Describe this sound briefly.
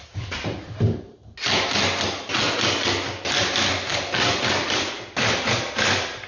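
Cordless power driver running screws into a plywood panel, in two long runs of rapid rattling.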